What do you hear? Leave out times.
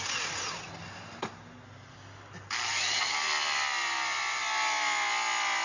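High-speed rotary polisher with a buffing wheel loaded with brown Tripoli compound, cutting a weathered aluminium wheel.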